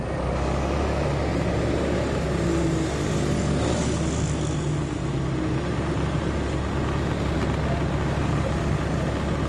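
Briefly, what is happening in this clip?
Steady vehicle engine and road noise heard from a moving vehicle in street traffic.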